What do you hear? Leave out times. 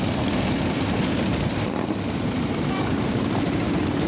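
A long column of large cruiser and touring motorcycles riding slowly past, many engines together making a steady low rumble.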